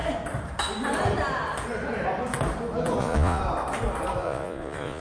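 Table tennis ball hits from a rally, a few sharp clicks off the bats and table, the loudest about three seconds in, with voices chattering in the hall.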